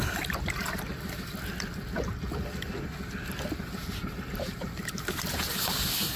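Small splashes and water lapping at a boat's side as a large flathead is held in the water, over a steady low rumble of wind on the microphone.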